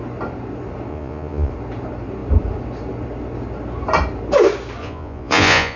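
A weightlifter pressing a loaded axle bar overhead, over a steady low hum. There are a couple of soft low thumps, then a short strained grunt falling in pitch, and near the end a loud, sharp burst of breath.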